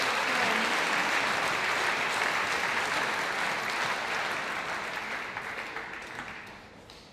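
Spectators applauding a won point in a large hall, holding steady for several seconds and then dying away near the end.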